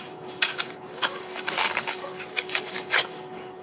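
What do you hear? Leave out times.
Scattered light clicks and knocks of a 3D printed plastic airsoft stock being handled as a small LiPo battery and its leads are pulled out of it.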